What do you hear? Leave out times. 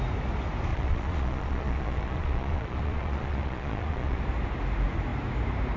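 Steady rumble of nearby road traffic, an even low-heavy noise with no distinct events.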